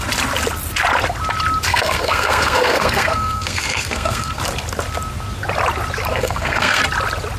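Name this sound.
water splashing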